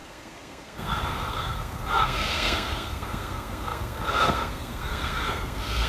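A man breathing hard during qigong movements: a series of short, forceful breaths through the nose. They are faint and begin after about a second and a half of near silence.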